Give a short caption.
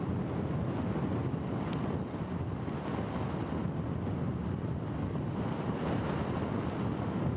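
Steady rush of wind on the microphone over a motorcycle's engine and road noise while cruising on a highway at about 66 km/h.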